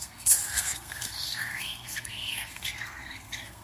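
A person whispering close to a phone microphone, with a few short handling clicks.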